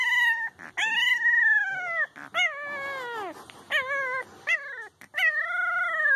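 A young bulldog-type puppy howling: a run of about six high, wavering howls, each arching up and then sliding down in pitch, the longest about a second.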